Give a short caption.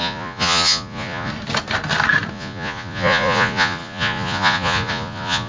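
Small scissors snipping at a plastic fish bag: a run of faint, short clicks.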